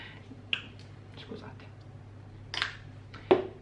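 Hands being rubbed together to massage in hand cream: a few brief soft swishes and a sharp click near the end.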